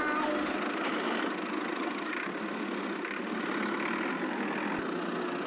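Steady engine-like running noise as the miniature toy tractor drives along towing its loaded trolley, with a short, slightly falling whistle at the very start.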